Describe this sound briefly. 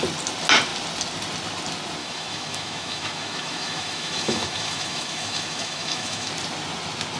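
Small spoonfuls of besan (gram-flour) pakora batter frying in hot ghee in a frying pan: a steady sizzle and crackle.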